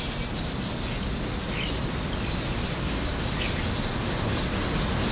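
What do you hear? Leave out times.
Small birds chirping in short, quick falling calls over a steady low outdoor rumble.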